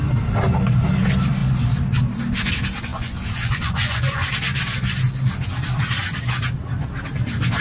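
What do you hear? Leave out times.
Hands rubbing and scraping over a foam insole sheet while spreading glue on it: irregular scratchy rubbing strokes, over a steady low rumble.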